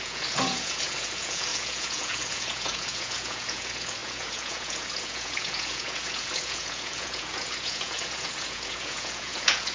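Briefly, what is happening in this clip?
Steady sizzle of food frying in hot canola oil in a pan on the stove, with a few light clicks and knocks.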